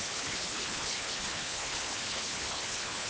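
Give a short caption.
Steady white noise: a constant, even hiss, strongest in the highs.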